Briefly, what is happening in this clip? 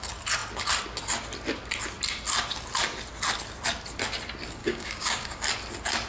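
Eating sounds: biting and chewing of crispy-battered deep-fried turkey leg meat gnawed and pulled off the bone, many short mouth sounds.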